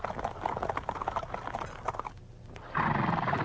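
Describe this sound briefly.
Horse hooves clattering in a fast, continuous clip-clop.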